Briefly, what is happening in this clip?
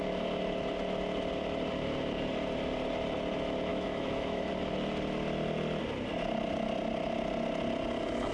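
Yamaha 450 motorcycle's single-cylinder engine running at a steady cruise.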